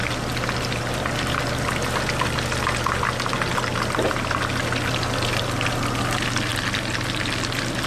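Beer-battered fish pieces deep-frying in hot oil: a steady, dense crackling sizzle of bubbling oil, with a steady low hum underneath.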